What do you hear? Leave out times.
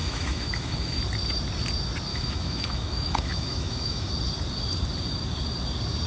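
Crickets trilling steadily as a high, continuous drone, over a low background rumble with a few faint clicks.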